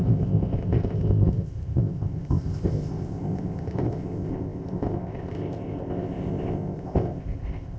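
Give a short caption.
Haruka limited express electric train running along the track: a steady low rumble of wheels on rail with irregular clicks and knocks from rail joints.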